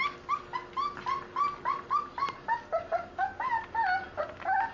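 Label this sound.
puppy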